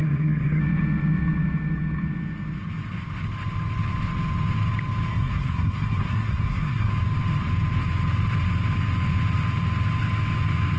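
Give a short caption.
The Yanmar 370 hp V8 diesel of an XO 270 RS powerboat running at speed, with water rushing past the hull.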